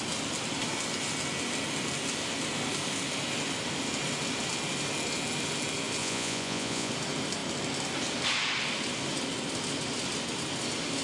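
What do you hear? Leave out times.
Robotic arc-welding cell: a loud, steady hiss of the welding arc and shop machinery.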